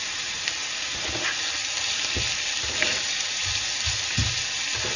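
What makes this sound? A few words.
frying onions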